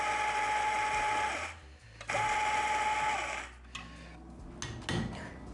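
Mazzer Robur S grinder's motor and conical burrs running with a steady hum and whine, grinding out the coffee left in the neck and burrs with the hopper closed off. It stops about one and a half seconds in and runs again briefly for just over a second. A couple of sharp knocks come near the end.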